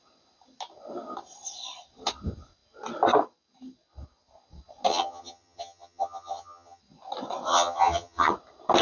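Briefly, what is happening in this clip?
Hands unpacking a label printer's accessories: irregular clicks, taps and rustles of cardboard and plastic packaging.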